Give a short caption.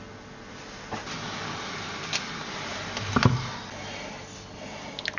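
A mug of tea being made: liquid splashing into a ceramic mug over a teabag.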